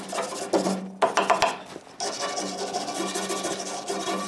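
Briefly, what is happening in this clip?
A hand file rasping on a wrought-iron wagon brace in repeated strokes.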